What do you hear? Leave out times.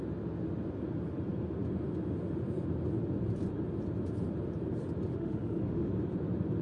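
Steady road and engine rumble heard from inside a moving car, slowly growing a little louder.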